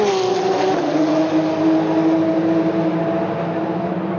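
Race car engines passing along the straight at caution pace, their notes dropping as the cars go by in the first second. A steady engine drone follows and eases slightly near the end.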